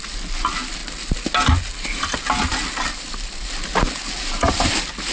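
Concrete blocks being shifted and set on gritty soil: gravelly scraping with a few sharp knocks, the loudest about a second in.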